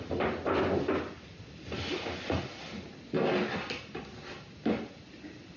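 A stiff cardboard gift box and paper shopping bag being handled, in several short rustles and knocks as they are moved and the box's ribbon is untied.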